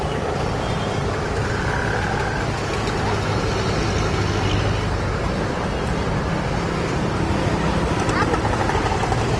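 Steady road traffic noise, with indistinct voices mixed in.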